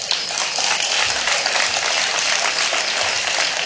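Audience applause: many hands clapping in a dense, steady patter that starts just after the start.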